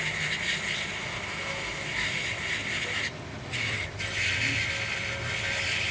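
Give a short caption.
Angle grinder's disc grinding a cast iron tractor transmission housing, a loud steady grinding hiss.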